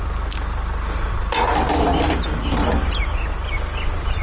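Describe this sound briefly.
Household junk being rummaged through by hand: items shifted and knocked together in several short clattering bursts.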